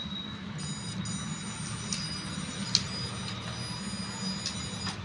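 Small toy RC car's electric motor and gears whining in stretches as it drives across artificial turf, with a few light clicks, over a steady low hum.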